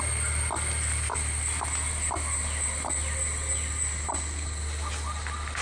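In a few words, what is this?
hen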